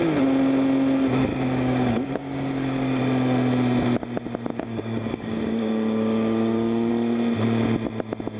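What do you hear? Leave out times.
Triumph Speed Triple 1050's three-cylinder engine through an Arrow aftermarket exhaust, ridden on the road.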